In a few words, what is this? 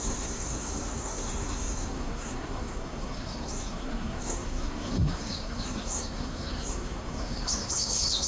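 birds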